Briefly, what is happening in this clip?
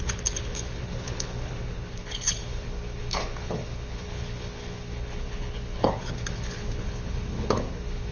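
Metallic clicks and clinks from a screwdriver turning out the slotted screws of a 1951 Vincent Rapide's clutch and the loose metal parts being handled and lifted out. A faint steady hum lies underneath.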